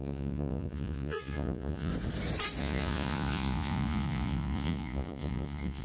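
Diesel dump truck's engine running under load as it passes close by on the climb, with two short sharp sounds about a second and a half and two and a half seconds in, followed by a brief hiss.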